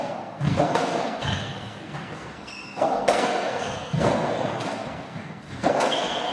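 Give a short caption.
A racketball rally on a squash court.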